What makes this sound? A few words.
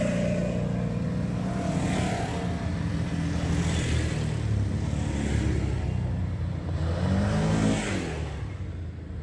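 UTV engine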